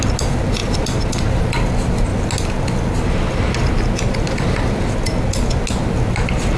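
Scattered light clicks and taps of small metal screws and a hex screwdriver being picked up and handled, with the carbon-fibre frame knocking lightly in the hands. A somewhat louder click comes near the end.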